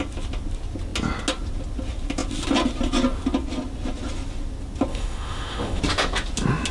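A razor blade scraping and picking at the steel body of a vintage Dobro resonator guitar around the neck-joint screws, with scattered small clicks and scrapes. A sharp click near the end is the loudest sound.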